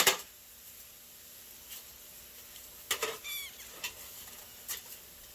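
An axe blow strikes the sheet-metal body of a bread maker with one sharp, loud crack just after the start. About three seconds in come a few lighter knocks and rattles as the wrecked machine is handled, then a brief high chirping squeak.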